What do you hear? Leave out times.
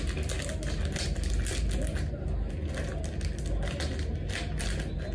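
Football trading cards being handled and shuffled in the hands: faint, irregular rustling and clicking of card stock, over a low steady hum.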